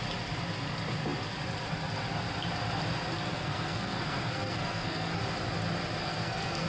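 Batter-coated vegetable pakoras deep-frying in hot oil in a large kadhai: a steady sizzle, over a steady low hum.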